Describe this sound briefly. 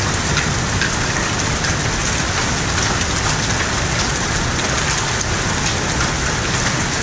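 Hailstorm with heavy rain: a steady, dense hiss of falling precipitation, peppered with many sharp ticks of hailstones striking hard surfaces.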